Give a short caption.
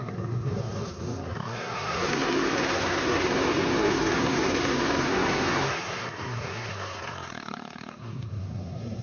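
Motocross bike engines revving and idling, rising and falling in pitch.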